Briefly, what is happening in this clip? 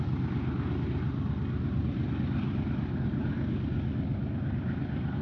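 Diesel locomotives of a double-stack container train passing and pulling away, their engines a deep, steady drone with the higher rolling noise of the train thinning out.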